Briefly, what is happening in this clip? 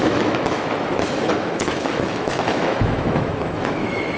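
Massed consumer fireworks and firecrackers going off across a city: a continuous crackle and rumble of many distant bangs.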